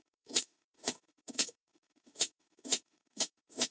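Sharp santoku-style knife slicing thin half-moons off a red onion on a plastic cutting board: about seven faint, crisp cuts, roughly two a second, each ending as the blade meets the board.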